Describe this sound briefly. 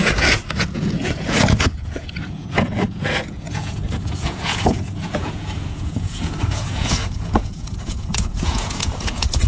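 Handling noises in a car's engine bay: irregular clicks, rubs and scrapes as a gloved hand reaches around plastic and metal parts to work out the CVT transmission's fill plug.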